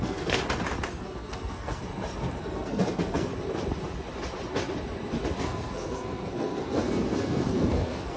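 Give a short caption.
Passenger train rolling slowly out of a station, its carriage wheels rumbling and clicking over rail joints and switches.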